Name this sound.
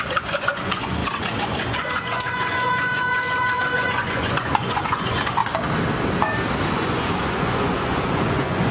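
egg whisking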